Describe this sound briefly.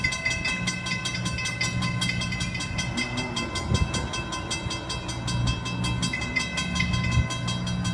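Amtrak passenger train approaching from far off, heard as a steady, rapid ringing tick.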